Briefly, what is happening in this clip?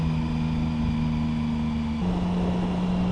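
Triumph Speed Triple's three-cylinder engine running steadily while riding, over wind and road noise.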